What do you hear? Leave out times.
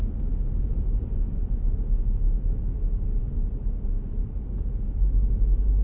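Steady low rumble of a car driving, heard from inside the cabin: engine and tyre noise that swells and eases a little now and then.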